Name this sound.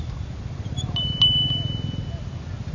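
bell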